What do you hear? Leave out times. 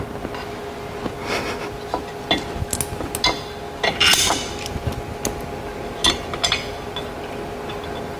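Light clicks, taps and scraping of a brake cooling duct being handled and fitted up against the front lower control arm of a car on a lift, in scattered clusters. A faint steady hum runs underneath.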